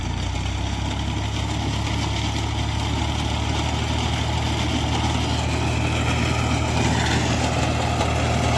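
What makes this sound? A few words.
tractor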